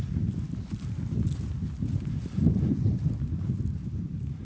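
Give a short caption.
Footsteps walking over dry, loose tilled soil.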